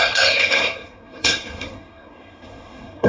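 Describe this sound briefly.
Metal kitchenware clinking and knocking around a stainless steel mixer-grinder jar: a few light taps.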